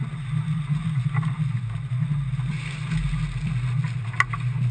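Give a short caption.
Steady low rumble of strong wind and water aboard a motorboat underway or holding station in choppy water, with a few faint knocks.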